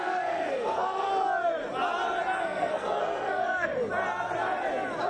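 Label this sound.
crowd chanting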